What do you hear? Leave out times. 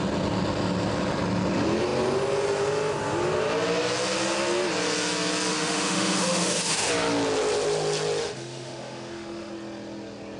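Drag-racing pickup trucks' engines revving hard, the pitch climbing again and again as they launch and pull away.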